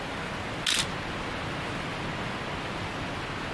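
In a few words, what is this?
rapids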